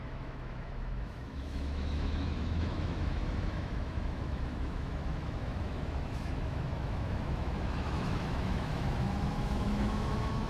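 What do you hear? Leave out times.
City street traffic: heavy diesel trucks and cars passing with a steady low engine hum.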